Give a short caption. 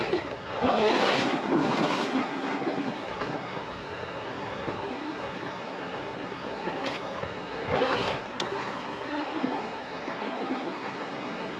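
Creek water flowing steadily over a shallow, rocky riffle.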